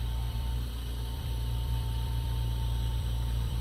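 Lampworking torch flame burning steadily: an even hiss over a low hum, with a faint steady whine that fades out near the end.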